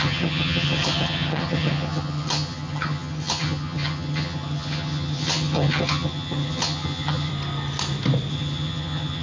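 Kitchen scissors snipping through a handful of wet kenikir leaves: short, sharp snips at an irregular pace, roughly one every half second to second and a half, over a steady low hum.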